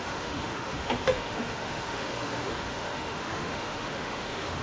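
Beef strips and bell peppers cooking in a pan with a steady hiss, and two quick clicks about a second in.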